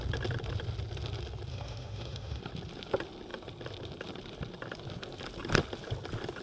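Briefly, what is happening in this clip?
Bicycle tyres rolling over a gravel and dirt path, a steady crunching rumble with the bike rattling, broken by a few sharp knocks from bumps.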